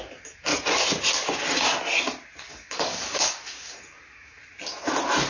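Small blade slitting the tape on a cardboard box, then the box lid being pulled open: a run of short scrapes, clicks and cardboard rustling, pausing briefly before the lid is worked free.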